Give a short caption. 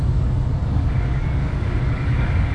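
Steady low rumble of a semi-truck's diesel engine and road noise heard inside the cab at highway speed.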